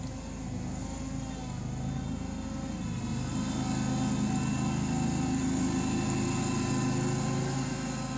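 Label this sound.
loader engine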